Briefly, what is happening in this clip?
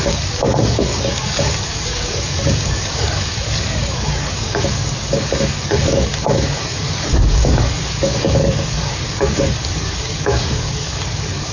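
Minced garlic sizzling in hot oil in a wok, with a wooden spatula scraping and tapping against the pan as it is stirred throughout.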